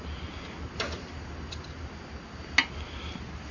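Metal tongs clicking and tapping against the grill grate and a metal baking pan, a few separate clicks with the loudest about two and a half seconds in, over a steady low hum.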